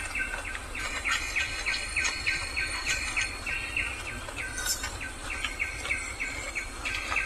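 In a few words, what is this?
bird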